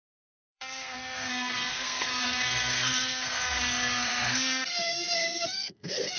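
Loud cordless power tool running against a car's steering column, a steady high whine. It starts about a second in, changes pitch near five seconds, and stops briefly and starts again near the end.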